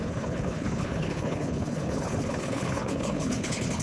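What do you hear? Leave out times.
A long procession of scooters riding past one after another, classic two-stroke Lambrettas and Vespas mixed with modern Vespas.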